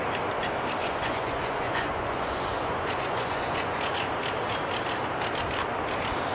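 Thin-bladed leuku shaving curls off a wooden stick while making a feather stick: a run of many short, crisp scrapes over a steady outdoor hiss.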